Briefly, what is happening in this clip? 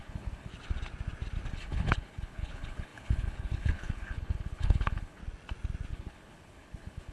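Mountain bike rolling over sandstone slickrock, heard through an action camera: wind buffets the microphone in a gusty low rumble, with scattered sharp knocks and rattles from the bike over the rock.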